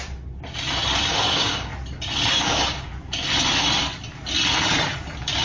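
Manual chain hoist being hauled by hand: its chain runs through the hoist in repeated strokes about a second long, one after another, starting about half a second in.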